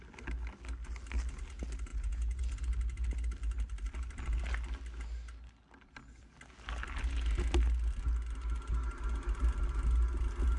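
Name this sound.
wind noise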